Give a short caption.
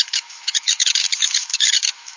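Fabric rustling and being handled at a sewing machine, with small clicks and snips as threads are trimmed with scissors.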